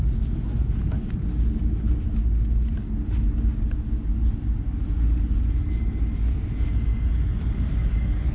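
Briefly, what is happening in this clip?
Steady low rumble and hum from a standing ES2G Lastochka electric train at the platform, mixed with handling and wind noise on a moving handheld microphone.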